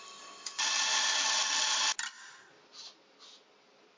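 Espresso bar equipment runs loudly for about a second and a half, then cuts off with a sharp click. A couple of short soft knocks follow.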